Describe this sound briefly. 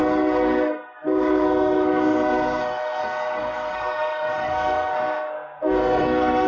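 A locomotive's air horn sounds three long blasts in quick succession.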